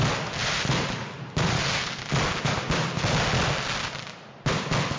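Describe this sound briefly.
Professional fireworks display.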